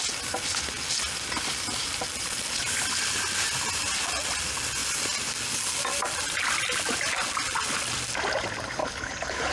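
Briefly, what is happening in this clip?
Juices and basting sauce dripping from a spit-roasted whole chicken onto hot charcoal, sizzling steadily with scattered crackles and pops.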